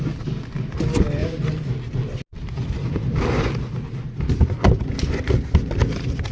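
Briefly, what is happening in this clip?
A cardboard box being opened by hand, with its flaps rustling and scraping and scattered knocks and clicks. A low steady hum runs underneath.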